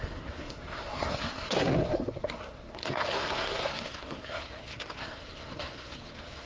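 Shallow water splashing and sloshing close up as a person wades through it beside a small boat, with two louder splashes about one and a half and two and a half seconds in. No motor is running.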